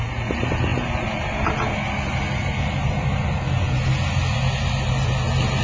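Steady low rumble like a running engine, with a few light clicks about half a second and nearly one and a half seconds in.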